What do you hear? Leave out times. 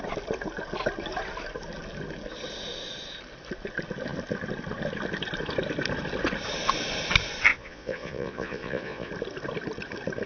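Scuba diver breathing through a regulator underwater.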